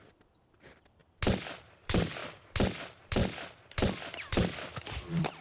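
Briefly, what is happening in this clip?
Handgun gunfire.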